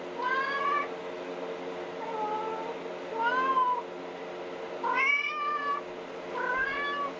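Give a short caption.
Recorded kitten meows played through a phone's speaker.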